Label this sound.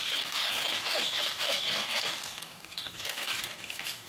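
hand saw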